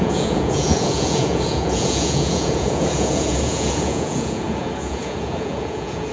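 Inside a moving RER C commuter train car: a steady rumble of the train running on the track, with a high squeal of the wheels on the rails over the first four seconds or so and a single click about a second in, the noise easing a little after the squeal fades.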